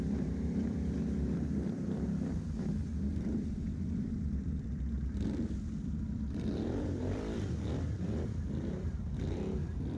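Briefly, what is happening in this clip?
ATV engine running under load close by as it drives through wet grass, its revs rising and falling.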